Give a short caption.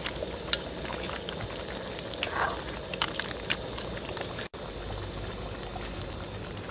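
Thick crab curry simmering in a metal pan over a fire: a steady bubbling hiss.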